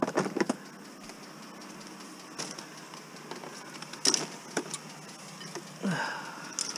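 Plastic household junk being handled and shifted: a quick run of clattering knocks at the start, then a few separate knocks and a brief scrape over steady background noise.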